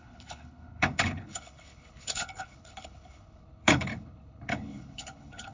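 A frying pan knocking and clinking against a gas stove's grate as tortillas are tossed and warmed in it: a handful of sharp knocks, the loudest about four seconds in.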